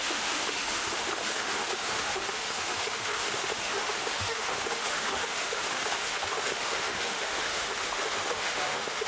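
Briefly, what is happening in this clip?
Water rushing steadily out through the outlet of a small concrete model dam, a constant splashing flow.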